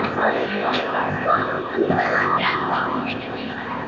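Indistinct background chatter of several people's voices, with one short dull thump about halfway through.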